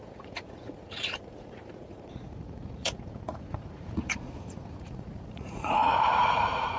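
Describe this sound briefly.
Wet mouth clicks and smacks from a vampire-feeding act, lips and mouth working at a neck.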